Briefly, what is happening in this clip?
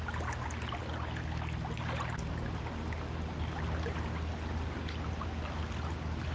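Small waves lapping and trickling at a rocky lakeshore, with faint scattered splashes, over a steady low hum.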